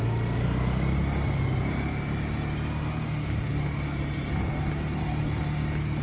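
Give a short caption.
A small ATV engine runs steadily as the quad pulls away and drives off.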